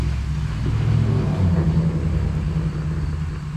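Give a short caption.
A low, steady engine-like rumble, a motor running somewhere near, shifting slightly in pitch a couple of times, with a few faint clicks over it.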